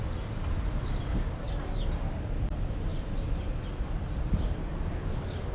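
Steady low rumble of a car driving, heard from inside, with a bird's short high chirps, each falling in pitch, repeating about twice a second.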